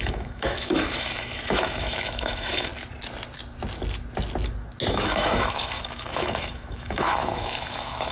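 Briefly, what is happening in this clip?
A spoon stirring sticky glutinous rice through brown-sugar syrup in a stainless steel pot.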